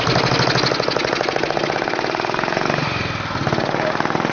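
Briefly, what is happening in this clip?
Motorcycle-and-sidecar engine pulling away, its exhaust beating in a rapid, even pulse.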